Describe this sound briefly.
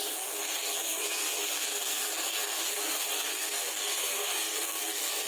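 Flawless battery-powered facial hair remover running faintly, a small motor's whirr whose pitch wavers as the rotating head is moved over the skin of the chin and upper lip.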